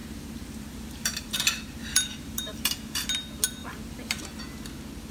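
Metal spoon stirring fish sauce in a small ceramic bowl, clinking against the bowl's sides about ten times in quick, uneven strokes, with one last clink near the end.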